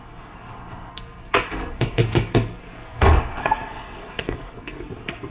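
Knocks and taps of household things being handled and set down close by: a quick run of taps about one and a half seconds in, one heavy thump about three seconds in, then a few lighter taps.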